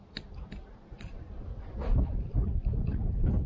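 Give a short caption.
Fillet knife cutting a fillet off a whole mahi-mahi on a plastic cleaning table: scattered clicks and scrapes as the blade runs through the skin and along the bones.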